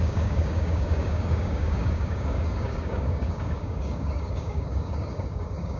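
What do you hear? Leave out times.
Freight train cars rolling past on the track: a steady rumble and rattle of wheels on rail.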